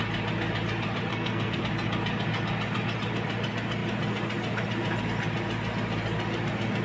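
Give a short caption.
Backhoe loader's diesel engine running steadily while the backhoe arm digs, heard from inside the cab.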